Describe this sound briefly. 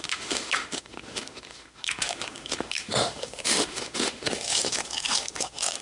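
A man crunching and chewing cooked frog, picked up by a microphone held right at his mouth. There are many irregular crisp crunches.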